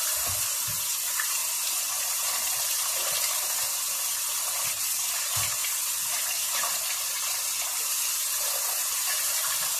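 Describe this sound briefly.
Kitchen tap running steadily into a stainless steel sink as a whole raw chicken is rinsed under the stream by gloved hands, with a few faint soft knocks as it is handled.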